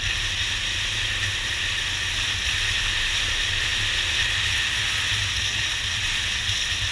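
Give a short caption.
Motorcycle riding at speed: a steady rush of wind over the microphone with the engine's low drone underneath.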